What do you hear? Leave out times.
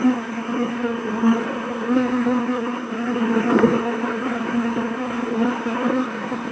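A colony of Asian honeybees (Apis cerana) buzzing steadily as the bees cluster around their queen at a hive box.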